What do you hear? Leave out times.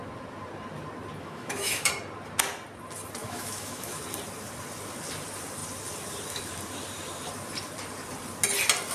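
Stuffed paratha sizzling on a hot iron tawa.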